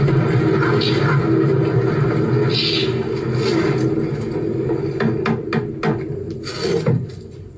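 Knocking on a wooden door from a film soundtrack played through a TV speaker: several sharp knocks about four and a half seconds in, after a low rumble that fades away.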